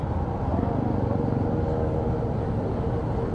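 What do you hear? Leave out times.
Motorcycle engine running while riding, under a heavy, steady wind rumble on the microphone.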